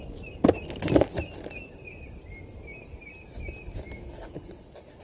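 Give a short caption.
Open bush ambience.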